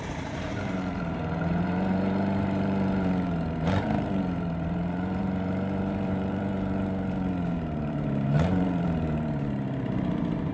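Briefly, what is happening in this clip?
Isuzu Panther four-cylinder diesel engine, running bare on a test stand: it idles and is revved up and down several times, its pitch rising and falling, with steadier idling between. A few sharp clicks come through over the engine.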